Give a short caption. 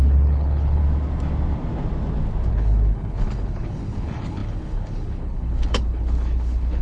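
MAN HGV tractor unit's diesel engine and cab rumble heard from inside the cab while driving.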